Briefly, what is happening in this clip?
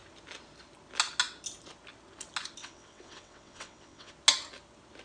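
Metal forks and spoons clinking against ceramic plates during a meal.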